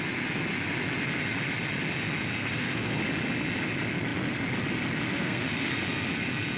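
Aircraft engines running steadily: a constant rushing noise with a high, steady whine above it.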